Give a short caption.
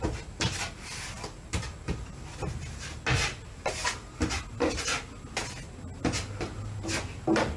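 Putty knife dabbing and spreading drywall joint compound (sheetrock mud) onto a wall for a heavy hand texture, in many short, irregular scrapes and slaps, with the knife now and then scraped against the metal mud pan to reload.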